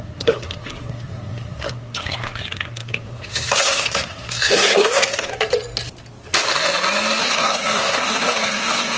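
Osterizer countertop blender starting about six seconds in and running steadily for about three and a half seconds, blending ice with milk and rompope, then cutting off abruptly. Before it, a couple of seconds of pouring and knocking as the plastic jar is filled and handled.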